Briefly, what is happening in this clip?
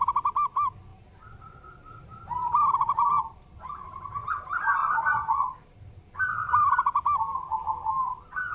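Zebra dove (perkutut) cooing in repeated short phrases, each a quick run of rapid notes, with brief pauses between.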